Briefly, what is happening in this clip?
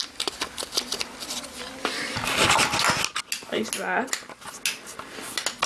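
Close handling noises: scattered small clicks and paper rustling.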